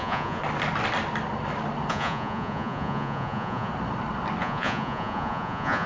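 Crumpled brown kraft paper crackling and rustling under a cat's paws as it steps across the sheets, in separate crackles a second or more apart, the sharpest right at the start.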